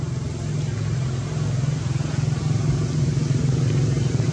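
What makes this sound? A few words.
vehicle engine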